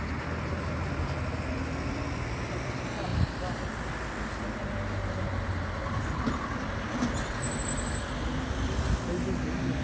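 Steady road traffic noise from a nearby street, with a single thump about three seconds in.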